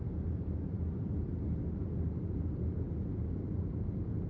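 Jet airliner cabin noise in flight, heard from inside the cabin: a loud, steady, low drone of the engines and airflow that does not change.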